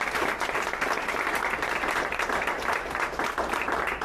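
A small audience applauding to welcome a speaker: many hands clapping at once, dense and steady.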